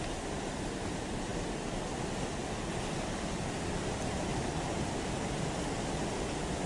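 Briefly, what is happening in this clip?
A waterfall's white water rushing in a steady, even wash of noise.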